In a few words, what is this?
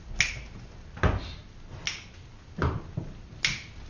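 finger snapping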